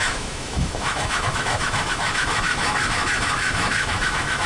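Soft chalk pastel stick rubbed back and forth on paper in quick repeated strokes, faint. The strokes stop briefly just after the start and pick up again about a second in as a new stick is worked over the drawing.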